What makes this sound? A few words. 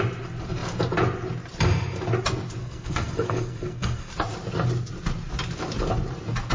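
garage door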